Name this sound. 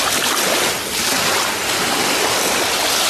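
waves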